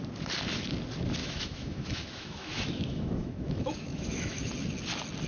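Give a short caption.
Wind rumbling steadily on the microphone, with a few faint short clicks.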